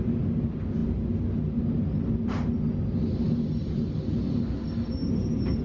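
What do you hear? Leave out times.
EN71 electric multiple unit heard from inside the carriage: a steady loud low rumble, with a few faint high squeaks.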